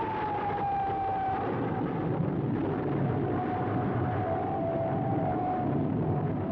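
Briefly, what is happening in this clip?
Jet aircraft engine noise.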